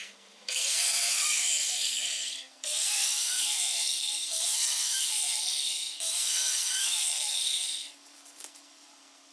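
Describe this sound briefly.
Chicago Electric miter saw cutting hardwood strips into diamond blocks at a 30-degree angle, over and over.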